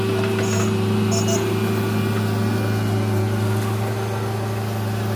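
Diesel engine of a Bull backhoe loader running steadily as the backhoe digs, a constant low hum with no change in speed.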